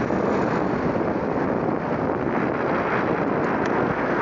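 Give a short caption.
Steady rush of wind over a helmet-mounted camera's microphone while cycling, mixed with the noise of road traffic.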